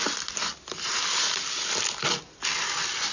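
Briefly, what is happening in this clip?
Slime worked by hand, crackling and popping as it is poked, pressed and pulled apart.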